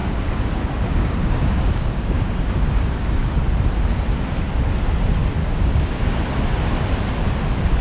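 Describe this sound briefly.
Ocean surf washing onto the beach in a steady rush.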